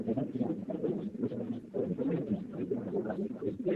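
An audience applauding: many hands clapping at once, fairly softly.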